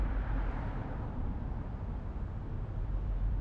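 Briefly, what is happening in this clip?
A car driving at town speed: a steady low rumble of engine and road noise, with several swells as traffic passes.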